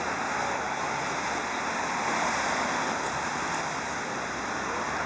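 Steady road traffic noise from cars driving past on a busy city street.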